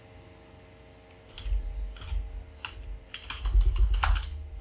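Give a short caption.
Typing on a computer keyboard.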